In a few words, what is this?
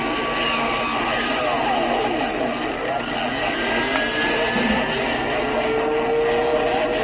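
CB radio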